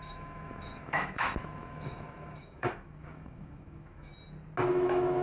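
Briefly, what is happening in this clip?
Chinon DCM-206 image copier taking a picture. A few light clicks come first.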